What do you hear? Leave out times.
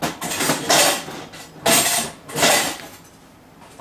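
A metal rod scraping, rattling and knocking inside the stainless steel kettle of a small popcorn machine, working loose corn that is stuck in it. The clatter comes in irregular spells with short pauses.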